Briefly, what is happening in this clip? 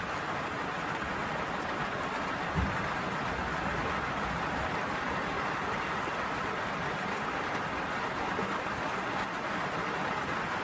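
Steady rain falling, an even hiss with no change in strength.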